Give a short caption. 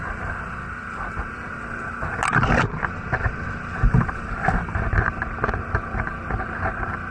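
Quad (ATV) engine running steadily while the machine is ridden over rough forest ground, with frequent knocks and rattles from the bumps.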